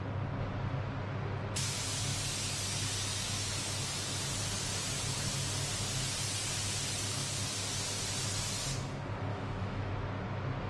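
Compressed-air paint spray gun spraying: a steady hiss that starts abruptly about one and a half seconds in and cuts off about seven seconds later, over a steady low hum.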